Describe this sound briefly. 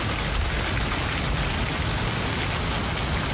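Wind blowing dry fallen leaves, which rustle and scrape across an asphalt road.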